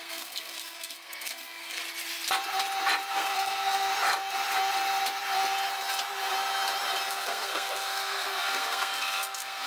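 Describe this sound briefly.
Mini excavator with a hydraulic crusher jaw demolishing brick walls: a steady engine-and-hydraulic whine under the frequent crack and clatter of breaking masonry and falling debris.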